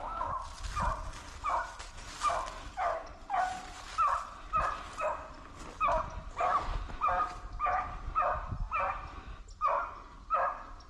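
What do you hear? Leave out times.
A pack of beagles baying in full cry on a running rabbit, many dogs' voices overlapping in a continuous run of short yelps and bays.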